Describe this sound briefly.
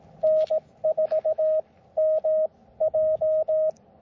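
Morse code (CW) tones from a QRP ham radio transceiver, keyed in dots and dashes.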